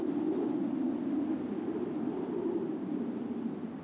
Sound effects > Natural elements and explosions
Gusts on overhead power lines.
lines, line, wire, gale, power, blowing, field-recording, overhead, gusts, howling, gust, wind, storm, windy